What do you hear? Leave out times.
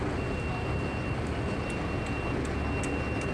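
Diesel locomotive running with a steady low rumble and a faint high whine that cuts in and out.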